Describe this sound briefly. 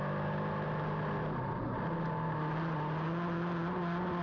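Winged sprint car engine heard from the cockpit, running hard at high, nearly steady revs around the dirt oval.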